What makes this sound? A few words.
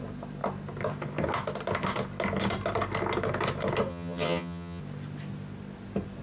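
spoon in glass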